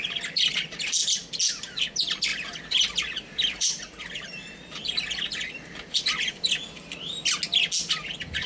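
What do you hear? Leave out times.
Budgerigars chirping and chattering continuously: many short, sharp high chirps with occasional louder squawks.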